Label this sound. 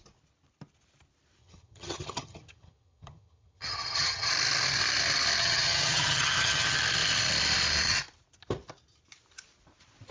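saw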